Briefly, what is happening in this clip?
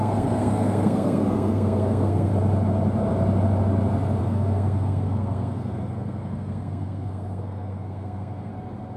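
Class 43 HST diesel train running past along a station platform: a steady diesel engine drone.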